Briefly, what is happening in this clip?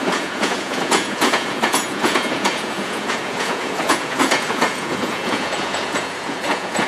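Passenger coaches rolling past at close range, their wheels clicking over the rail joints in a rapid clickety-clack that slowly fades as the train pulls away.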